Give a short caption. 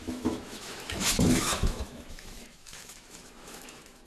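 Unpacking noises from a cardboard box: cardboard flaps and packing knocked and scraped, and plastic bags around the accessories crinkling.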